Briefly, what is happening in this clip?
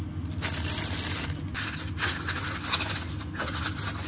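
A plastic bread bag rustling and crinkling in the hands as bread is handled, with light scraping, over a steady low hum.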